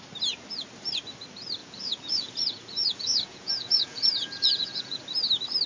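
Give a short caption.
Young chicks peeping.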